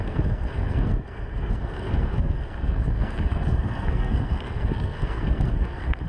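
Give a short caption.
Loud, steady wind rumble buffeting a GoPro's microphone during a fast mountain-bike descent, over the rolling noise of a Trek 4500's tyres on a dirt and gravel road, with scattered small clicks and rattles.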